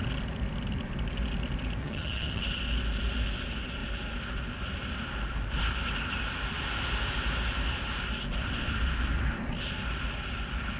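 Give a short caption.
Steady wind rush over a camera's microphone during parachute canopy flight.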